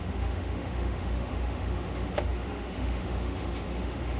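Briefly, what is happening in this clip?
Steady machine hum with a low, evenly pulsing rumble and an even rushing of air.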